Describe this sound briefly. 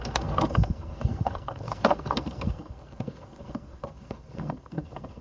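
Irregular light clicks, taps and rustles of a wiring cable and its connector being fed through the plastic dashboard behind the glovebox and knocking against the trim.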